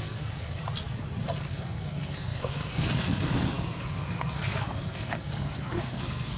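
Steady high-pitched drone of insects, with scattered crackles of dry leaves as a baby macaque handles a husk and scampers over the leaf litter, and two short rising chirps about two and five seconds in.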